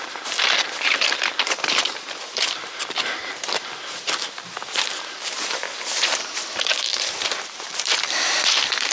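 Footsteps crunching on the crushed-stone ballast of a railway track: an irregular run of gravel crunches, with a louder one near the end.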